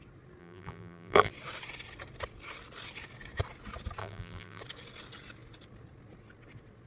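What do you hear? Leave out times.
Small handling noises around a bottle and a tray.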